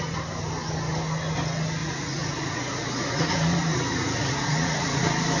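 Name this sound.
vehicle engine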